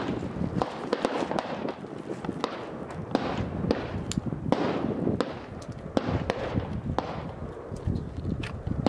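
A long string of handgun shots fired in quick pairs and runs, a fraction of a second apart, each cracking sharply and ringing off briefly. This is a shooter firing through a practical-shooting stage.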